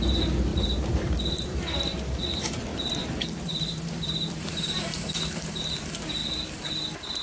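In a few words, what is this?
cricket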